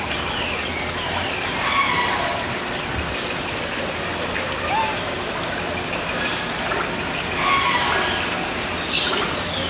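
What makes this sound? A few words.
trickling water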